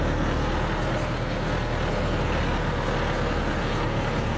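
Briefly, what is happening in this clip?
Kubota M6040 Narrow tractor's diesel engine running steadily under way, with an even hiss over it.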